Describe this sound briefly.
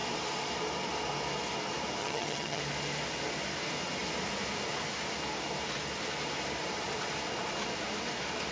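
Bottle-cap inspection machine with a vacuum conveyor running: a steady, loud whirring rush of its vacuum blower and drive motors.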